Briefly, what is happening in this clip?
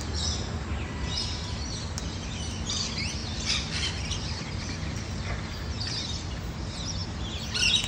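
Birds chirping and twittering throughout, over a steady low background hum.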